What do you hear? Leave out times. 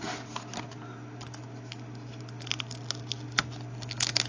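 Plastic adhesive tape being peeled off the data-cable connector on the back of a laptop LCD panel, crackling and tearing in short irregular bursts.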